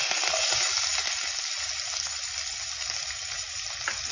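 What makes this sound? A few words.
frying onions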